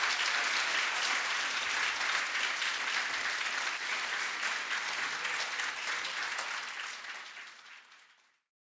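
An audience applauding, many hands clapping together. The applause fades out about eight seconds in.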